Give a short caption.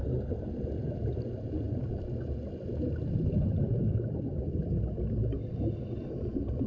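Underwater sound through a dive camera housing: a steady, muffled rumble of water rushing past in strong current.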